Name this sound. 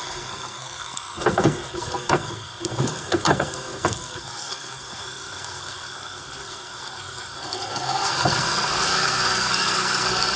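VCR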